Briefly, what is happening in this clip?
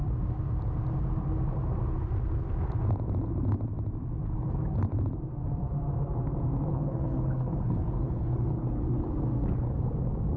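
Riding noise picked up by a camera on a moving e-bike: loud wind rumble on the microphone, with a humming tone that slowly rises and falls.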